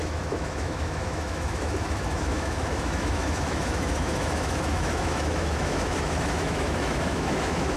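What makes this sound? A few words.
freight train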